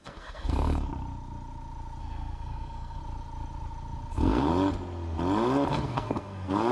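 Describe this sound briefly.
2017 Ford Focus RS's 2.3-litre turbocharged four-cylinder being revved repeatedly while standing still, each rev rising quickly and falling away more slowly. It is heard first from inside the cabin.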